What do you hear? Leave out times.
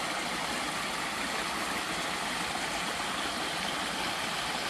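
Shallow mountain stream running over mossy rocks and down a small two-step sliding cascade: a steady, even rush and splash of water.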